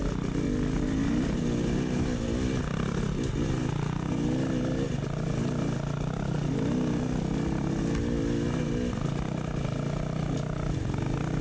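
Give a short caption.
KTM 300 XC's two-stroke single-cylinder engine revving up and down continuously as the dirt bike is ridden along a trail, with occasional knocks and clatter from the bike.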